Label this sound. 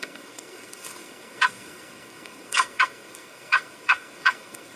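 robin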